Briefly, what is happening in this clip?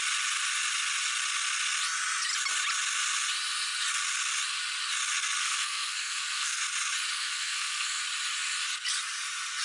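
Oxy-fuel gas torch burning steadily as it works on steel tubing.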